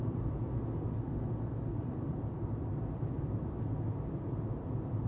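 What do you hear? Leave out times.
Steady low rumble of a car driving along: road and engine noise heard from the moving vehicle.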